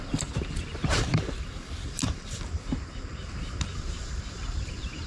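A few sharp knocks and clicks, the loudest about one and a half seconds in, over a low rumble; faint rapid chirps start near the end.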